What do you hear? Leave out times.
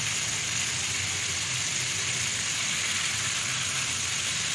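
Spice-coated brinjal slices shallow-frying in oil on a tawa, a steady sizzle, with a steady low hum underneath.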